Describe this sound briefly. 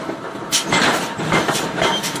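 Irregular metal knocks and clanks from hot iron being forged into bar, coming at uneven intervals.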